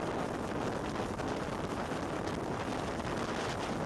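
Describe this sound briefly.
Wind rushing over the microphone, with the steady running noise of a steam-hauled train at speed, heard from beside the locomotive.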